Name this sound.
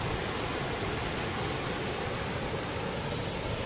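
waterfall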